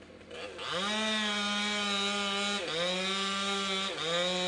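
Two-stroke chainsaw revving up about half a second in and running at high throttle, its pitch dipping briefly twice.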